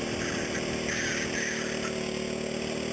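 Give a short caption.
Go-kart engine running hard under the driver.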